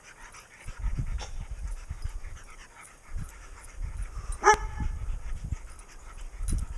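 A dog gives one short bark about four and a half seconds in, over a low rumbling noise.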